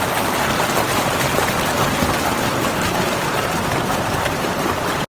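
Mountain stream rushing over rocks in small cascades, a steady hiss of water that cuts off suddenly near the end.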